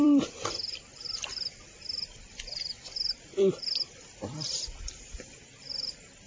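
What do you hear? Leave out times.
Insects trilling steadily in a high, fast-pulsing drone.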